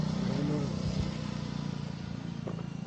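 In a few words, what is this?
motorcycle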